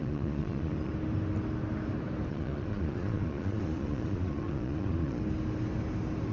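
Fire engine idling down the street: a steady engine drone with a constant low hum and no change in pitch.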